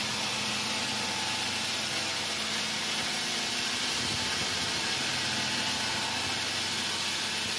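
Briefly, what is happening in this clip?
Wall saw running steadily, its blade cutting through the wall, a loud, even, hissing machine noise.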